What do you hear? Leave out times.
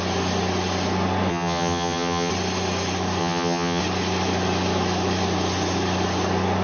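Plasma cutter cutting through welds in rusted steel hull plate: a steady hiss of the arc and air jet over a low hum.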